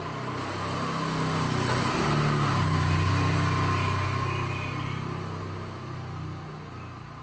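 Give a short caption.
A motor vehicle passing by.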